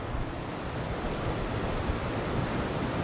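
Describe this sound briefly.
Steady wash of sea surf with wind blowing over the microphone.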